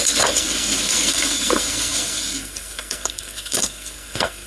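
Small plastic model-locomotive parts being handled on a workbench: soft rustling for about three seconds, then scattered light clicks, with two sharper clicks in the last couple of seconds.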